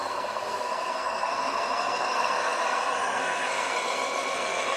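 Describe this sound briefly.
Scale RC trucks' sound modules playing diesel engine noise through small onboard speakers, the engine note wavering up and down as the trucks work.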